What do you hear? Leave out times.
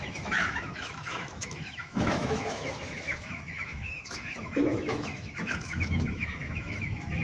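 A large flock of young white broiler chickens calling all together in a dense, constant high chorus, with a few louder calls standing out.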